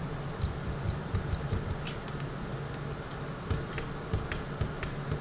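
IBM 029 keypunch keyboard assembly being handled and worked on at a workbench: a sharp knock right at the start, then scattered light clicks and taps over a steady low hum.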